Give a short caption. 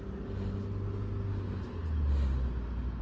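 A vehicle running with a steady low rumble and hum that builds up over the stretch.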